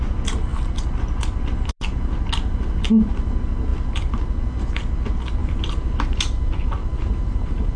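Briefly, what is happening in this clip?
A person chewing and biting food with many small crunches and wet clicks.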